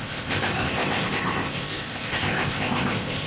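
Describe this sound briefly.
Two freight trains passing at close range, a Norfolk Southern double-stack intermodal train and a CSX covered-hopper grain train: a loud, steady rumble and clatter of wheels on rail.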